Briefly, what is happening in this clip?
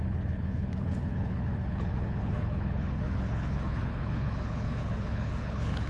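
CSX diesel freight locomotive's engine running with a deep, steady drone as the locomotive moves past.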